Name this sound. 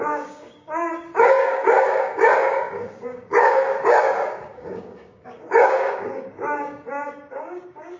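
dog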